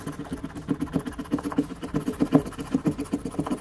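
A coin scratching the coating off a scratch-off lottery ticket in quick, repeated back-and-forth strokes.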